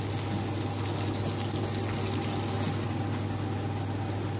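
Breaded chicken fillets deep-frying in hot oil: a steady crackling sizzle, with a couple of short sharp ticks about one and a half seconds in as a slotted spoon works in the pan.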